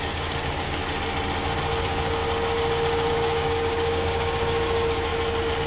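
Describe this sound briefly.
The 2.25-litre four-cylinder petrol engine of a 1972 Land Rover 88 Series III running steadily at an even speed, with no revving.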